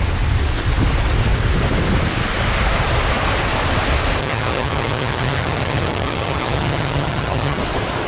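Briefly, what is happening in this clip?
Steady rush of river water spilling over a low concrete weir, with wind buffeting the microphone as a low rumble.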